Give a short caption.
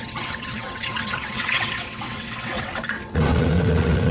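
Anchovy broth poured from a glass measuring jug into an empty pot, splashing on the pan's bottom.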